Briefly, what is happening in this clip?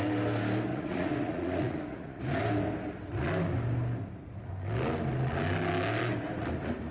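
Monster truck's supercharged V8 engine revving again and again, its pitch climbing and dropping with each burst of throttle.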